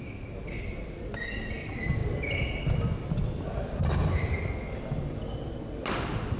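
Badminton rally: sharp cracks of rackets striking the shuttlecock, spaced a second or more apart, with the loudest two near the end. Court shoes squeak on the court mat between shots during the first half.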